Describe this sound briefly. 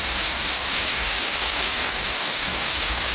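Heavy, steady rain with no wind, with sharp hits of drops on a concrete wall ticking through the hiss.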